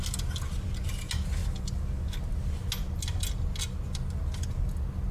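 Light metallic clicks and clinks at irregular intervals as the steel pedal box assembly and its small hardware (nut, washer, pivot pin) are handled and fitted by hand, over a steady low hum.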